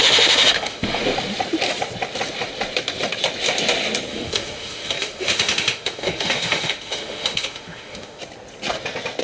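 Airsoft PKM machine gun firing one long full-auto burst that cuts off sharply about half a second in, followed by scattered quieter clicks and knocks.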